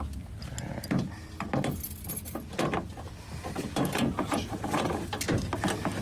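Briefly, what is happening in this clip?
Torx screws being backed out of a Sprinter's plastic door-handle trim with a T27 Torx driver.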